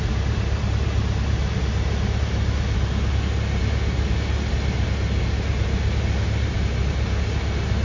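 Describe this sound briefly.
Cabin noise of a Glastar light aircraft on its landing approach: the piston engine and propeller drone steadily under rushing air.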